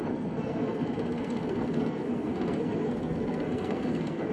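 Seoul subway Line 2 train running at a steady speed, heard from inside the car as a constant rumble and wheel-on-rail noise.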